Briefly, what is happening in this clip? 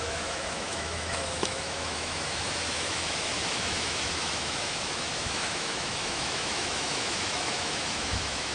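Steady outdoor street ambience, mostly an even hiss.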